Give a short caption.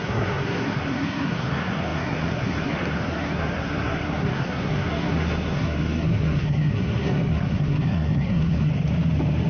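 A vehicle engine runs steadily, a continuous low hum as of riding along a road.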